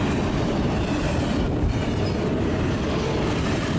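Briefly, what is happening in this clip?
Norfolk Southern freight train's air horn sounding two blasts of a multi-note chord.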